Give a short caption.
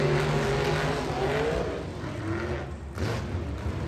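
Monster truck's supercharged V8 engine revving hard.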